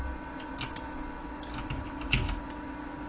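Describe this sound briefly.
Computer keyboard keys and mouse buttons clicking in scattered, irregular presses, with a few dull low thumps between them. A faint steady hum runs underneath.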